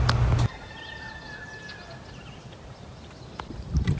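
A low steady rumble with a couple of clicks cuts off abruptly under a second in. Over quiet, a faint distant animal call follows, one long held wavering note lasting about a second and a half. Near the end comes the water noise of a canoe out on the river.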